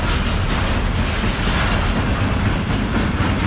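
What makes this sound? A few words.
freight train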